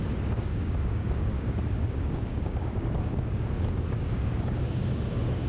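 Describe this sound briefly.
Dodge Dart rally car driving: steady engine and road noise, with wind buffeting the camera microphone.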